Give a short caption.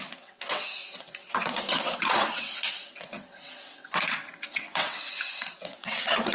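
Plastic dolls and dollhouse furniture being handled on a hardwood floor.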